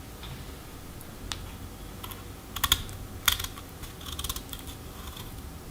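Kitchen knife cutting and shaving the brown inner skin (shibukawa) off a chestnut: a few short crisp cuts and scrapes, bunched about two and a half to four and a half seconds in, the rest near silence.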